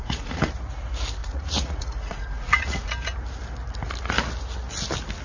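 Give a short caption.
A serrated metal digging spade driven into dry turf under a boot, crunching and tearing through soil and roots, with a series of sharp clicks and scrapes as the blade bites in.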